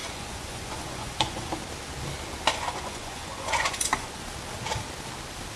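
Scattered light clicks and taps of an opened plastic mirror dash-cam housing and its wires being handled, with a quick cluster of clicks about three and a half seconds in.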